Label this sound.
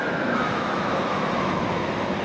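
siren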